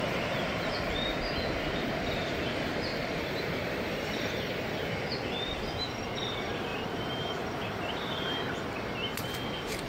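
Birds chirping in many short, scattered calls over a steady low background rush of outdoor noise.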